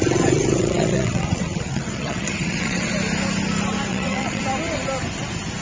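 A motorcycle engine running close by, loudest in the first second and then settling to a steady hum, with people's voices over it.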